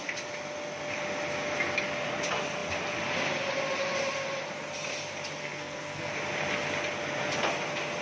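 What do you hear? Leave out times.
Convolute paper tube machine running: a steady mechanical whir with a constant mid-pitched whine, scattered with a few sharp clicks.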